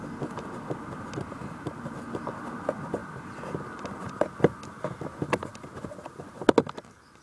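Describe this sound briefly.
A Phillips screwdriver undoing a car door-panel screw through a hole in the plastic trim, with irregular small clicks, ticks and scrapes of metal against plastic.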